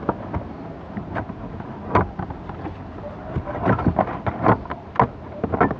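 Hard plastic trim cover being worked into its slide-in clips: a scatter of sharp plastic clicks and knocks, one loud one about two seconds in and several more over the last two seconds.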